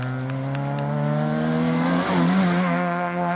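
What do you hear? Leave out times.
Rally car's engine held at high revs while the car drives past on a gravel road.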